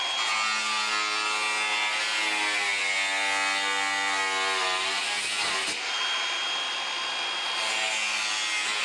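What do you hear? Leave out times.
Cordless Makita angle grinder with a thin cut-off disc, running the whole time and cutting notches into aluminum composite panel. It is loud throughout. A steady high whine alternates with five or so stretches where the pitch drops and wavers as the disc cuts into the panel.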